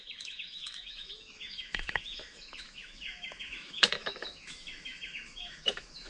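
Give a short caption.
A bird calling in a long, rapid chattering series over a steady high insect drone, broken by several sharp knocks.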